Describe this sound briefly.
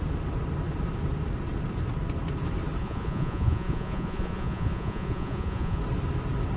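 Diesel engines of a Hitachi 350H excavator and a dump truck running steadily, a low rumble with a faint steady whine on top.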